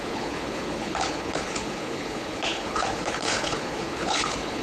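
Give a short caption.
Small acrylic paint jars clicking and knocking as they are packed back into their cardboard box by hand. The light clicks come irregularly, about a dozen, over a steady background hiss.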